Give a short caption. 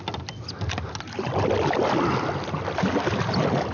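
Kayak paddle strokes.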